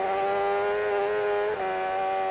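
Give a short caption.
An engine held at steady high revs.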